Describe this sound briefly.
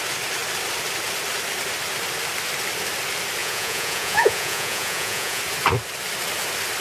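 Small waterfall running in thin streams over mossy rock: a steady, even rush of water.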